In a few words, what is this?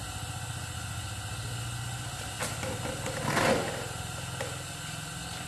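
motorcycle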